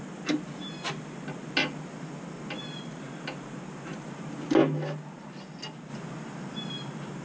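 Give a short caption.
Scattered metallic clicks and knocks of hand tools and parts against a bare 6.4 Hemi engine block on an engine stand.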